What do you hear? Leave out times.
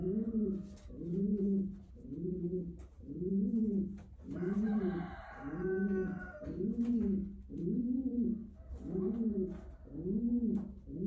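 Domestic pigeons cooing in a loft.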